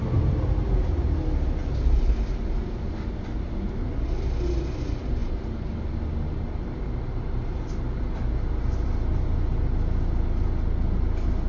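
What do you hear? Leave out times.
Running noise inside the cabin of a Mitsubishi Fuso MP35 one-step city bus: a steady low engine and road rumble, with the engine note rising and falling a few times as the bus speeds up and eases off.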